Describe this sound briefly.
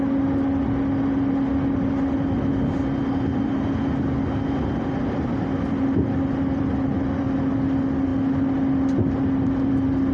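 Passenger train running at steady speed, heard from inside the carriage: a constant rumble of wheels on rails with a steady low hum.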